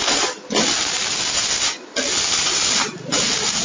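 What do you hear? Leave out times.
Stick-welding arc from a mini 250 inverter welder burning a 3.2 mm electrode.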